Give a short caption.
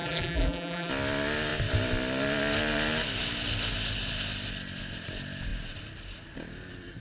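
KTM 250 EXC two-stroke dirt bike engine ridden hard on sand, its pitch climbing in long pulls and falling back as the throttle is shut and reopened.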